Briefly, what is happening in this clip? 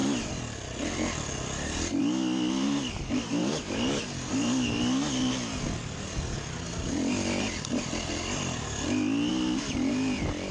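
Off-road dirt bike engine ridden hard, revving up and backing off over and over so its pitch rises and falls in repeated surges.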